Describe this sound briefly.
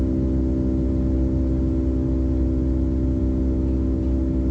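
Boeing 757-200's jet engines running steadily, heard inside the passenger cabin: a loud, constant drone with a low rumble and several steady hums, with no change in pitch or level.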